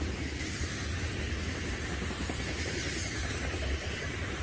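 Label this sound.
freight train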